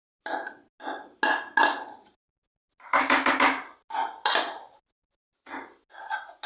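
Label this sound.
spoon scraping bowl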